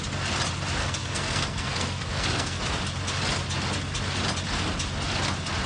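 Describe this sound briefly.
Farmall M tractor's four-cylinder engine running steadily, with a dense, rapid mechanical clatter over its low hum.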